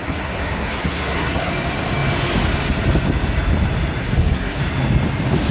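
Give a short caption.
Class 66 diesel locomotive with its EMD two-stroke V12 engine, drawing two merry-go-round coal hopper wagons past at speed. The engine drone builds steadily as it approaches and passes.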